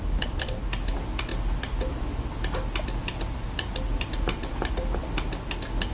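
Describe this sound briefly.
Mechanical relays on a RelaySquid relay board clicking as spotlights are switched on and off in quick succession.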